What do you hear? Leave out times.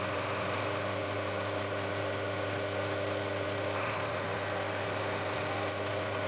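Bridgeport milling machine running steadily at about 450 RPM, a 20 mm slot drill milling a slot through the side of a round pipe, with a constant motor hum under the cutting noise.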